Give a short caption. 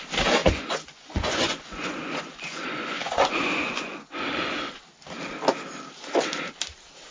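Irregular footsteps, scrapes and knocks on rock and loose ground: a person climbing down into a limestone cave.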